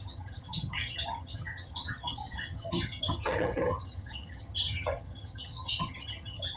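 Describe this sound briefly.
Close, irregular scratching, rustling and small clicks of fingers twisting stripped wire ends and fitting them to the terminals of a water-pump pressure switch.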